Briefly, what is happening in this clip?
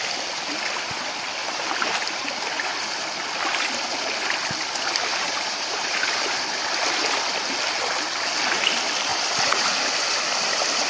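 Floodwater rushing fast over a submerged road and spilling into flooded paddy fields.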